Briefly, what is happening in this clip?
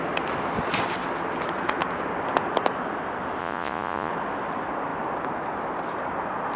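Steady roar of city traffic heard outdoors.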